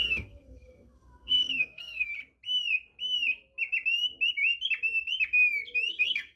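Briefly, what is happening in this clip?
Thick-billed white-eye (opior paruh tebal) singing.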